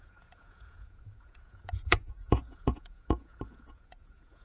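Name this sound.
water splashing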